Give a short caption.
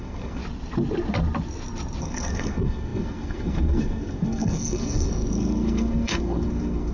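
Small motorboat at sea.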